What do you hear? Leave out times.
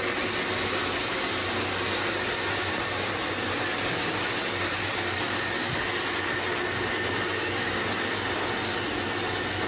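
Several robot vacuums, iRobot Roombas among them, running together: a steady whir of suction motors and brushes with a faint high whine.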